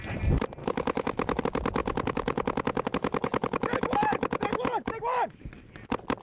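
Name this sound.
paintball marker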